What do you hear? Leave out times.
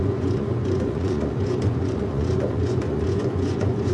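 Washing machine running: a steady mechanical hum and whoosh of the turning drum, with light irregular clicks.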